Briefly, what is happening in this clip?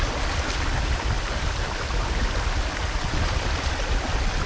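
Steady rushing and splashing of a small waterfall pouring over rocks.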